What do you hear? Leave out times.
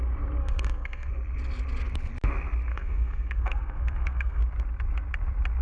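Mountain bike riding over rough ground: a steady low wind rumble on the microphone under a constant run of clicks, knocks and rattles from the bike.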